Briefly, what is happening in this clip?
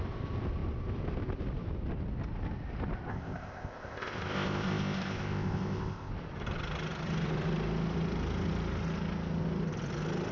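Rental go-kart engine heard from the kart itself, running hard under racing throttle, its pitch rising on the straights and dropping back for the corners several times.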